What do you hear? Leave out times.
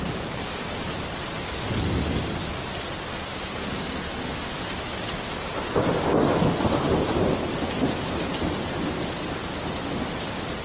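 Thunderstorm: steady rain hiss with rolling thunder.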